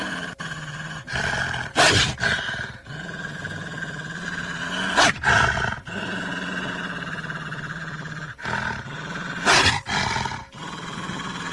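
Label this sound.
dog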